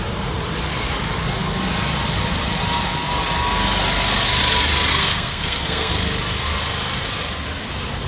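Low, uneven rumble under a steady hiss that swells to about four and a half seconds in and then falls away.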